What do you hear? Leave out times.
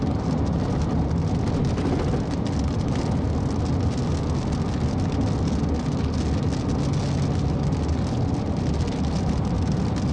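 Steady road and engine noise from inside a moving car, with rain hitting the car's glass and body.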